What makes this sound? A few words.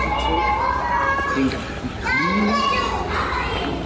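children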